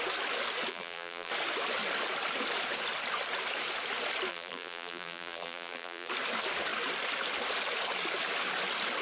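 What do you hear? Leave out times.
A shallow river running fast over a stony riffle: a steady, unbroken babble of moving water.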